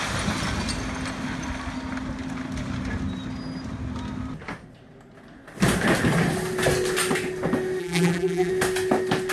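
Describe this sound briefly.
Excavator demolishing a two-storey wooden building.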